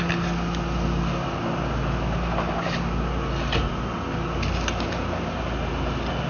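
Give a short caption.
Steady low background hum of room noise, such as a fan or air conditioning, with a few faint short clicks and taps.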